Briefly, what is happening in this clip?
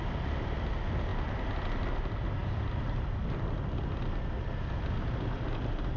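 Steady rushing and buffeting of wind on the microphone, with road noise, from a bike ride along a paved road. It holds even throughout, heaviest in the low rumble.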